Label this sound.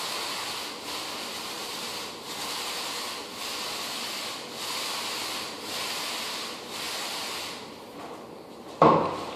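floor applicator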